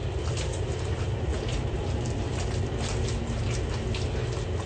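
Hands squishing and kneading soft, sticky dough of vegetable shortening, sugar and eggs in a well of flour, giving soft scattered wet clicks over a low steady hum.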